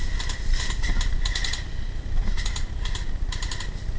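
Airsoft guns firing in short bursts of rapid clicks, several bursts one after another.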